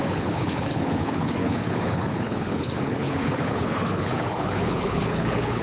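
A loud, steady engine-like running noise, with a few light metal clinks from an adjustable wrench working on a motorcycle's rear axle nut.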